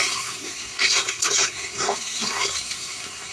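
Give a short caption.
Metal spatula scraping and knocking irregularly against a metal kadai as meat is stirred and dry-fried in its spices over a wood fire, with light sizzling between the strokes: the kosha stage, before water is added.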